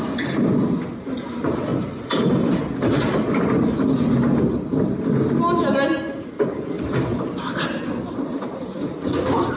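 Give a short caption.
A table and chairs being shifted and set down on a wooden stage: scattered knocks and thuds, with indistinct voices in a large hall.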